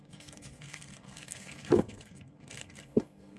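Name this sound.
plastic bag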